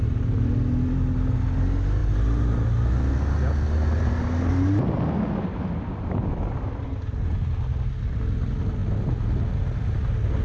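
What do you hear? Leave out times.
BMW R1200GS boxer-twin motorcycle engine running under way on a dirt trail, with steady wind and tyre noise.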